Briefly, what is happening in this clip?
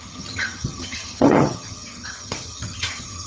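Bishi, a round of yeast dough, frying in hot oil in a pan on a gas flame that has been turned up.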